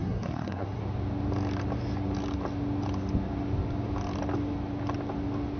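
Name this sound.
ratchet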